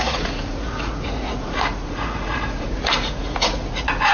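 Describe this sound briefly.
Square metal cake frame being worked loose and slid off a chilled no-bake cheesecake.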